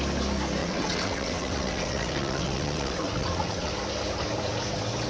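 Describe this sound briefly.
Submersible aquarium pump running with a steady hum, its outflow splashing and trickling into the tank water.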